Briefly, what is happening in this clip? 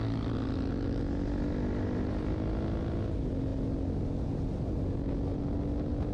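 Suzuki DR-Z400 supermoto's single-cylinder four-stroke engine under way, heard from the rider's own bike.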